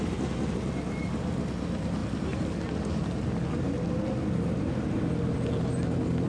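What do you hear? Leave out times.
Engines of open-wheel formula-style race cars running at low revs as the cars roll slowly past one after another, a steady drone with no hard acceleration.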